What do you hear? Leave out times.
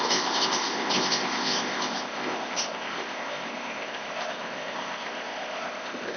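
Crawler bulldozer's diesel engine running steadily.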